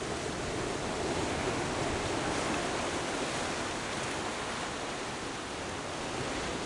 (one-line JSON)
{"title": "Jizazalay, Ponso no Tao - sound of the waves", "date": "2014-10-29 11:49:00", "description": "sound of the waves\nZoom H6 + Rode NT4", "latitude": "22.08", "longitude": "121.54", "altitude": "18", "timezone": "Asia/Taipei"}